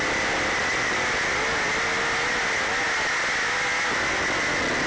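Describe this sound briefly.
Super late model dirt track race car's V8 engine at racing speed, heard from inside the car.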